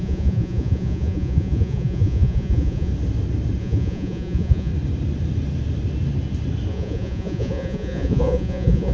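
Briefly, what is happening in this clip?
Steady low rumble of an ES2G Lastochka electric train running, heard from inside the passenger car.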